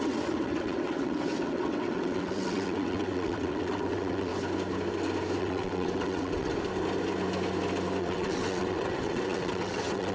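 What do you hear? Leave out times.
Kubota combine harvester running steadily: a constant engine hum under an even, noisy rush from the working machine, with occasional faint ticks.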